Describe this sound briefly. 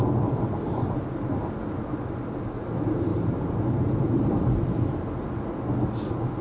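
Car driving at road speed, heard inside the cabin: a steady low rumble of tyres and engine.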